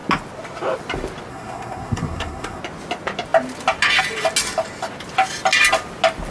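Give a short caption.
Kitchenware being handled: dishes, jars and a metal tray knocking and clinking as they are taken down and set on a table, in a string of separate knocks.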